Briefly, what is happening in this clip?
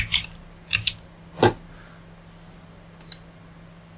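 Computer keyboard keystrokes: a run of a dozen or so irregular typing clicks.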